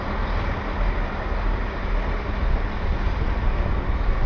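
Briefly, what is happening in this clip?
Class 158 Express Sprinter diesel multiple unit moving slowly over the track, its diesel engines running steadily under the rumble of its wheels on the rails.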